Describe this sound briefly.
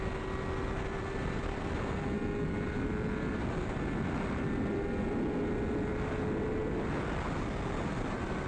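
Honda CBR600RR inline-four sport bike engine running at highway speed from the rider's seat, its pitch slowly climbing as it pulls.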